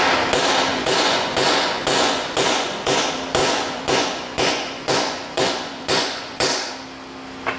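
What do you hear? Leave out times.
Hammer blows driving the old shaft and arbor assembly out of a Pottinger Terra Disk bearing hub.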